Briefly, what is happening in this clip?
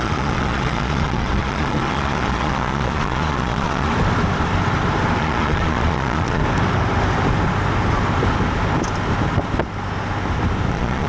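Steady road noise of a car driving along: tyre and engine hum with a low drone, broken by a few brief clicks.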